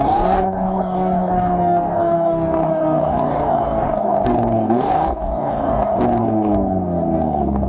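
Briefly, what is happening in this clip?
The 2017 Audi TT RS's engine and sports exhaust under hard driving. Its pitch climbs and drops again and again through gear changes.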